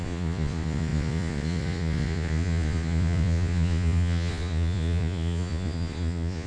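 Low rumble of motor traffic, swelling as a vehicle passes about three to four seconds in.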